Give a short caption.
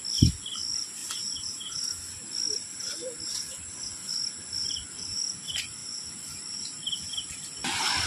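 Crickets chirping in quick repeated pulses over a steady high insect drone, with a couple of dull thumps.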